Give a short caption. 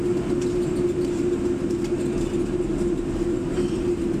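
Cabin noise of an Airbus A300-600 on its landing roll: a loud, steady rumble of the engines and the runway.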